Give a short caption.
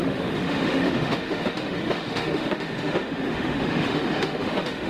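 A passenger train of MK1 and MK2 coaches rolling slowly past, its wheels clicking steadily over the rail joints.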